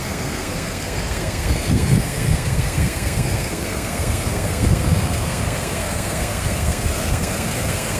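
Ornamental fountain jets splashing: a steady rushing wash of falling water, with a few low rumbling bumps around one and a half to two and a half seconds in and again about four and a half seconds in.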